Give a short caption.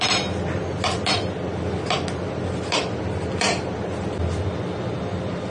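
Sharp, irregular clicks and knocks of kitchen work on a cutting board, about seven in all, over a faint steady hum.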